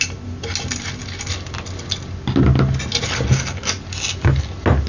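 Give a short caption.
Screws and lock nuts being fastened on an RC car chassis kit by hand: scattered small clicks and metal clinks of hardware and tools.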